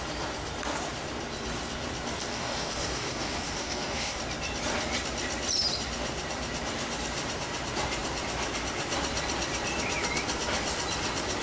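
Steady low background rumble, with a faint click about half a second in.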